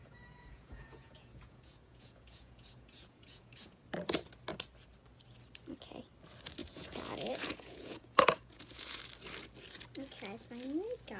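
Sticky glitter slime being stretched and squished by hand, giving sharp crackles and tearing, crinkly sounds, loudest about three and a half to four and a half seconds in and again between five and a half and nine and a half seconds in.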